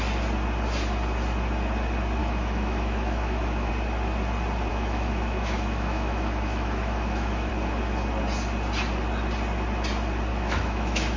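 Steady low machine hum with hiss and a thin steady whine above it, like a running fan or air conditioner, with a few faint clicks near the end.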